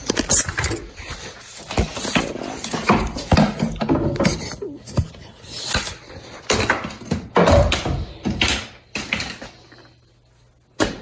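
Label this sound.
handling noise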